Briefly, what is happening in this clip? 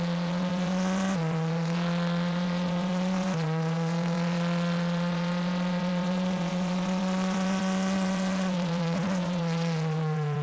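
Single-seater race car's engine heard from the cockpit, accelerating hard through the gears. The pitch climbs and drops in sudden steps at each upshift.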